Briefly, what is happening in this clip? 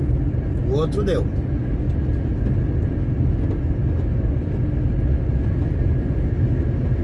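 A truck's diesel engine running steadily with heavy road rumble, heard from inside the cab while driving.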